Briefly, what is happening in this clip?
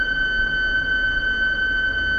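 PSK digital-mode signal from a Xiegu X5105 transmitting, picked up and played by a Yaesu FT-450 receiver's speaker as a steady tone of about 1.5 kHz with fainter overtones.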